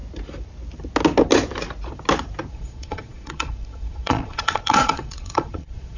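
Pink plastic toy-kitchen cabinet doors pulled open by hand: a cluster of sharp plastic clicks and rattles about half a second in, then another about four seconds in, one for each door.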